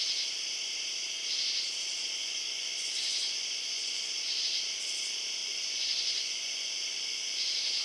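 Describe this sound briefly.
Crickets chirping in a steady night chorus.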